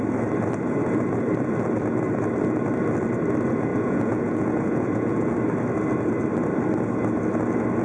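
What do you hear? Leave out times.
Boeing 737-800's CFM56-7B turbofan engines running steadily at taxi power, heard inside the cabin from a seat over the wing: an even hum and rush.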